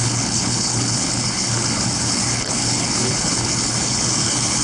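Sliced steak sizzling in a frying pan over a small fuel-tablet stove: a steady, gentle hiss over a low hum, with one small click about halfway through.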